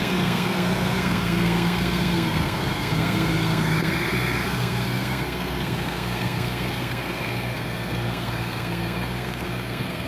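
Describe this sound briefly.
Kubota farm tractor's diesel engine running steadily under load as it churns through deep mud, its pitch rising and falling a little.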